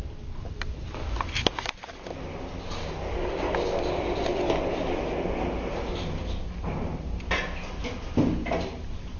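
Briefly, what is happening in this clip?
Ferrets scuffling on a hard speckled stone floor: claws scrabbling and skidding as they wrestle and chase, with a few sharp knocks and a constant low rumble underneath.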